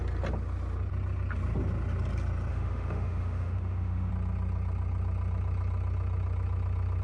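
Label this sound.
backhoe engine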